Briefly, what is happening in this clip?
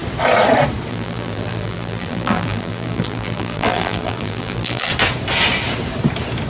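Small plastic doll figures and pieces being handled on a plastic Vampirina Scare B&B dollhouse: scattered light clicks and clacks as they are knocked and set down.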